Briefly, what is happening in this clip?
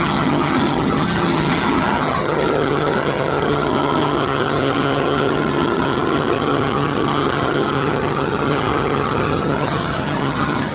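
Long-wand propane torch burning with a steady rushing noise as its flame chars the bare wood of a table.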